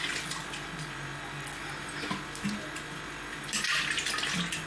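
Watery rye sourdough starter dripping and sliding out of an upturned glass jar into a bowl of flour, quietly, with one short louder sound a little before four seconds in.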